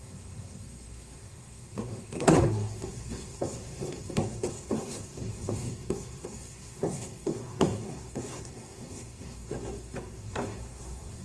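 Wooden spatula stirring and scraping onions, green chillies, garlic and spices sautéing in oil in a metal kadai, over a faint sizzle. The stirring starts about two seconds in with one loud scrape, then goes on as irregular scrapes and clicks.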